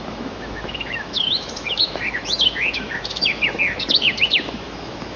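A songbird singing a rapid, varied phrase of short, high, sweeping notes, starting about half a second in and stopping about a second before the end, over a steady background hiss of open air.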